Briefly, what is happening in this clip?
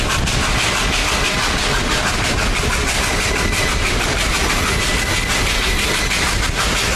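A steam-hauled excursion train rolling steadily along the track, heard from aboard one of its cars: continuous wheel-and-rail running noise.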